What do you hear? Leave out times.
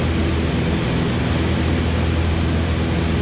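Cessna 152's four-cylinder Lycoming O-235 engine and propeller running steadily in flight, heard from inside the cabin as a loud, even drone.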